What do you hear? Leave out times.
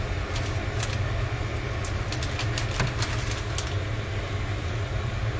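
A steady low hum of kitchen background noise, with a few light clicks and taps scattered through it.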